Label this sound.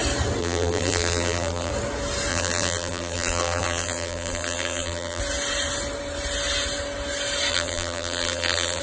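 water spray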